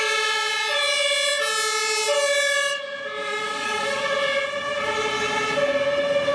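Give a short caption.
Several German two-tone emergency sirens (Martinshorn) from a fire engine and an ambulance, including a compressed-air horn, sounding together and out of step.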